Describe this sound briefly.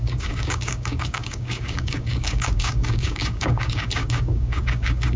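Guinea pigs chewing celery stalks: a faint, rapid run of crisp crunching clicks and small snaps as the fibrous stalks are bitten and torn.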